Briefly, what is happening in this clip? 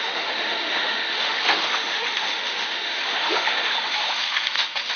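Swamp water sloshing and trickling in a steady wash of water noise.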